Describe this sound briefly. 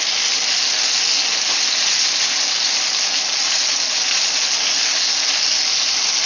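Floured squirrel pieces pan-frying in oil in a covered skillet: a muffled sizzle under a steady hum.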